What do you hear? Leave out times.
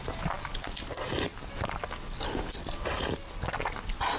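Close-miked mouth sounds of a person chewing noodles and sipping soup broth from a spoon: irregular wet smacks and clicks.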